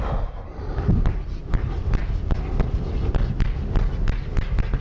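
Chalk tapping and scraping on a blackboard as words are written: an irregular run of sharp taps, about three a second.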